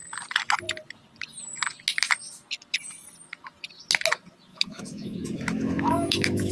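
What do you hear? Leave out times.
Plastic packaging and a small stick-on LED touch lamp being handled: scattered clicks, crinkles and crackles of plastic.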